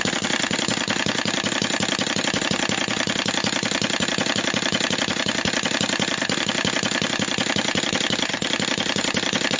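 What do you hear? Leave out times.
Miniature single-cylinder four-stroke model engine running fast and steadily, a rapid even beat of firing strokes with mechanical clatter.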